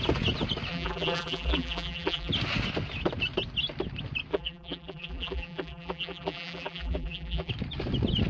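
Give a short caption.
A flock of young broiler chicks peeping constantly, many short high calls overlapping, over a low rumble that rises and falls.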